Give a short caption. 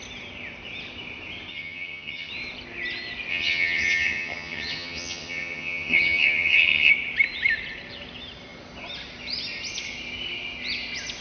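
Birds chirping and singing, with four louder bursts of rapid trilled notes spread through, over a faint steady low hum.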